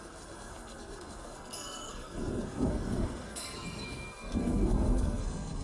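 Steady rain with two rolls of thunder, a first swelling about two and a half seconds in and a louder, longer one about four and a half seconds in.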